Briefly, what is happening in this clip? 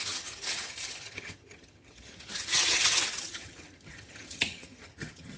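Clear plastic film crinkling as a hand smooths it flat over a diamond painting canvas, in several rustling bursts.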